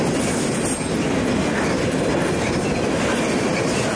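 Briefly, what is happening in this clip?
Flatcars of a Conrail intermodal freight train, loaded with highway trailers, rolling past.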